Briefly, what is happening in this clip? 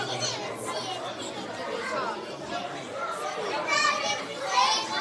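Many children and adults chattering at once in a large hall, no single voice clear.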